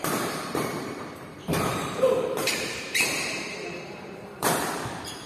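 Badminton rackets striking the shuttlecock in a fast rally: about six sharp hits at uneven intervals, each ringing on in an echoing hall.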